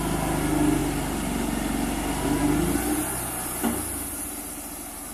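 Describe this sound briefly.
Wood-Mizer LT35HD sawmill's engine running.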